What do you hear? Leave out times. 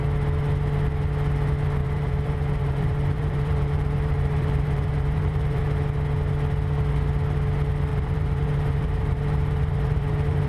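RotorWay 162F helicopter in steady forward flight: its piston engine and rotor drone evenly with a constant low hum and no change in pitch or level.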